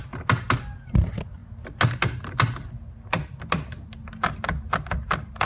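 A quick, irregular run of sharp clicks and knocks, about twenty in all, with one duller thump about half a second in.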